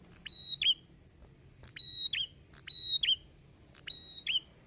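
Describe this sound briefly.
Ashy tailorbird (prenjak) singing.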